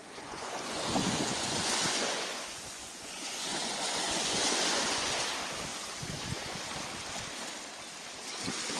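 Small Baltic Sea waves breaking and washing up a sandy shore, the surf swelling and fading in slow surges, with wind buffeting the microphone.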